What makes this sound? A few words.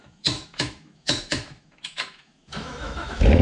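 car engine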